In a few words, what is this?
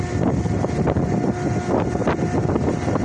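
winch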